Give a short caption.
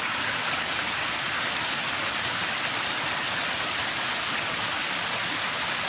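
Small waterfall splashing down a narrow channel of mossy rock: a steady rushing hiss of falling water.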